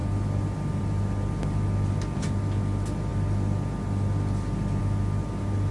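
Inside a stationary Mark 4 passenger coach: the steady low hum of the train's onboard equipment, swelling and fading slightly, with a few faint clicks about one and a half to two and a half seconds in.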